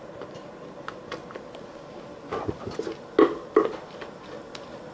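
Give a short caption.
Thick cake batter pouring from a glass mixing bowl into a glass baking dish: faint soft plops and small ticks.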